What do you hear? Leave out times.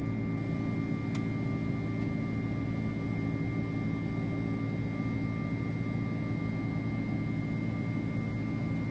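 Cabin noise of a Boeing 767-300ER in flight, heard inside the cabin next to the wing: its GE CF6 turbofan engines and the airflow make a steady low rumble, with two steady whining tones above it.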